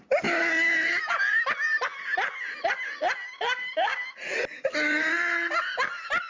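A person laughing hard in a rapid run of high-pitched bursts, about three a second.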